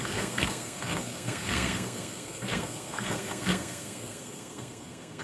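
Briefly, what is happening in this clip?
Sewing-factory machinery: a steady hiss over a low hum.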